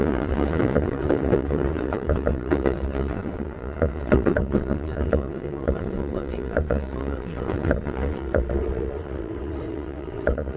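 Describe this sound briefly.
Kintetsu electric train running, heard from on board: a steady rumble with wheels clicking over rail joints.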